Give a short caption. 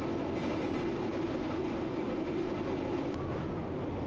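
Steel wheels of a rail bike rolling along the track through a tunnel.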